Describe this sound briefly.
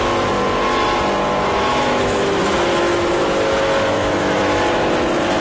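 Static stainless-steel rotary dryer running, a loud steady machine hum whose pitch drifts slightly up and down.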